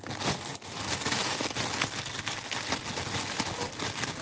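Packaging being handled and crinkling, a continuous crackly rustle with many small crackles that starts just after the beginning and fades near the end.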